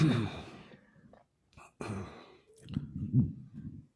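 A woman's breathy laugh trailing off into a sigh, then a soft exhale and a few low, murmured voice sounds.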